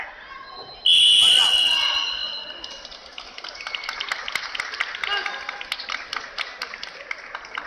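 A loud ringing time signal about half a second in, fading out over a second or two, marks the end of the bout. It is followed by scattered clapping from the spectators.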